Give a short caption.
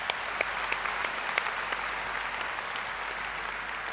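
Audience applauding.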